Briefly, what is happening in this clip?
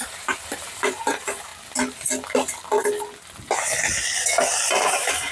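Metal spatula stirring and scraping boiled potato in a sizzling metal kadai of hot mustard oil, with many quick clicks and scrapes of metal on metal as the bowl and spatula knock against the pan.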